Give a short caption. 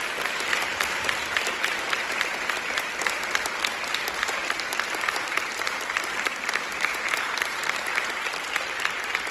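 Audience applauding.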